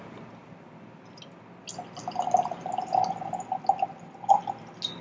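Whisky poured from a bottle into a tulip-shaped nosing glass: a trickling pour with a steady ringing note from the glass, starting about two seconds in and lasting nearly three seconds, followed by a light click or two.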